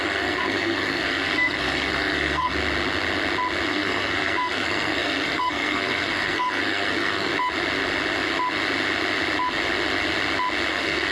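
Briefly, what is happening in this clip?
Shortwave time-signal broadcast on 15 MHz heard through a radio receiver.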